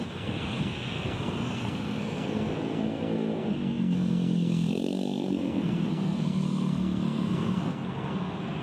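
Motorcycle engine running as it rides in traffic, its pitch rising as it speeds up about five seconds in, over steady road and wind noise.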